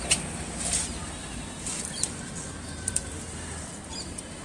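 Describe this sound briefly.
Hands picking green chillies off chilli plants, with leaves rustling and stems snapping in scattered small clicks.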